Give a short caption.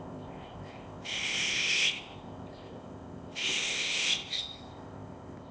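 Azure-winged magpies calling.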